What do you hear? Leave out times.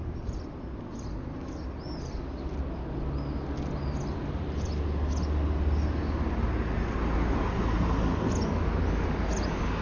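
Street traffic.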